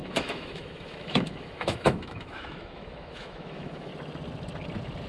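A few sharp knocks and thumps on an aluminium boat's hull and deck, clustered around one and a half seconds in, over a steady low rumble.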